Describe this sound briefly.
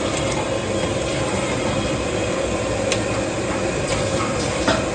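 A steady low rumble with a few faint clicks and soft knocks as cooked chicken pieces are laid by hand into gravy in a large aluminium pot.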